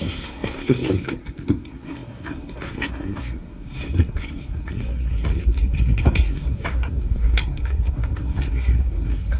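Cat eating dry kibble: faint, irregular crunching with small clicks of the pellets.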